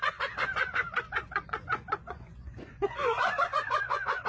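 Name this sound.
laughter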